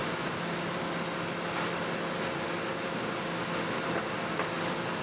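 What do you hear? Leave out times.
Steady hum and rush of cabinet-factory machinery, holding several even tones, with a few light knocks of wood parts being handled.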